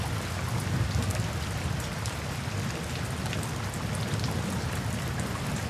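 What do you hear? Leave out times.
Steady summer rain falling.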